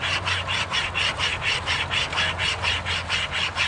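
Pocket wire chain saw strung on a stick bow, sawing back and forth through a dry wooden limb: even rasping strokes, about four a second.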